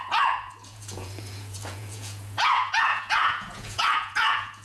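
Small terrier barking in play: two sharp barks at the start, then, after a pause of about two seconds, a quick run of about six barks.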